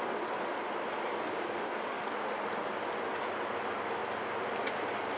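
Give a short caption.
Steady rushing of river water, an even hiss with no rise or fall.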